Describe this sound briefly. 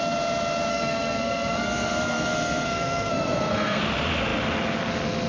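FPV quadcopter's electric motors and propellers whining steadily, picked up by the camera riding on the drone, with air rushing past.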